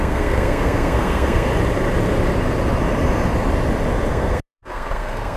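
Wind rush and road noise while riding a Honda Hornet 160R motorcycle, with its engine running underneath. The sound cuts out completely for a moment about three-quarters of the way through.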